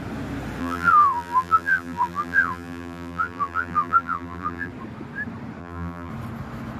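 A person whistling a quick run of short notes that slide up and down, starting about half a second in and stopping about two-thirds of the way through, over the steady hum of street traffic.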